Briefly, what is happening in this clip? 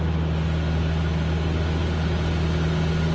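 Van's RV-8's piston engine and propeller droning steadily, heard in the cockpit, with a low steady hum under a layer of air hiss.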